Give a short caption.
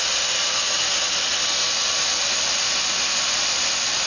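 A Thermaltake computer cooling fan running loud, a steady rushing whine with a few tones that shift slightly in pitch.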